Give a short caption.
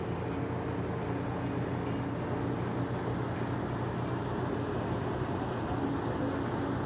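Diesel engine of a truck-mounted mobile crane running steadily, a continuous loud drone with a faint steady hum on top.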